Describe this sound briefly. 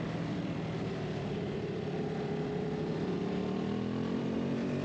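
Ducati Hypermotard 939's L-twin engine being ridden hard, its note climbing and falling several times as the bike accelerates and slows, with a few quick pitch steps like gear changes, over a steady rush of wind noise.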